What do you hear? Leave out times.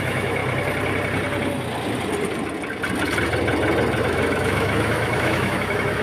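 Fiat 480 tractor's three-cylinder diesel engine running steadily as the tractor is driven, heard from the driver's seat.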